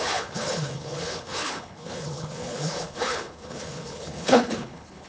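Nakaya dozuki crosscut saw sawing through a bundle of taped hoop pine kumiko strips, in short back-and-forth strokes at about two a second. A sharper, louder stroke comes near the end, then the sawing stops.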